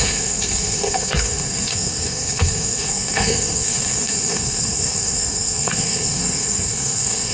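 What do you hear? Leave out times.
Steady, high-pitched chorus of insects.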